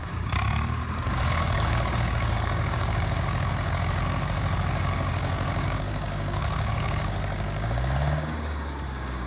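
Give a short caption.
Tractor diesel engines working hard under load, pulling a trailer loaded with sugarcane out of the mud.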